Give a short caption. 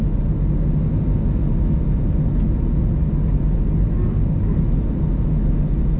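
Airbus A320 cabin noise while taxiing: a steady low rumble and hum from the engines and airframe, with a faint steady whine above it.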